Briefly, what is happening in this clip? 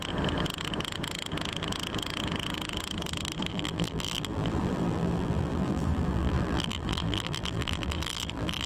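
1997 Land Rover Defender 90 Wolf's 2.5-litre 300Tdi turbo-diesel engine and Remus exhaust heard on board while driving, with road and wind noise.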